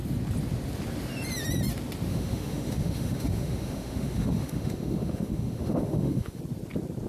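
Wind buffeting the microphone, a low uneven rumble that swells in gusts, with a brief high wavering note about one and a half seconds in.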